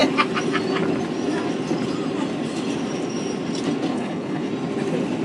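R188 subway car on the 7 line running over elevated track, heard from inside the car: a steady rumble with a quick run of clacks over rail joints about a second in and a faint high wheel squeal near the end.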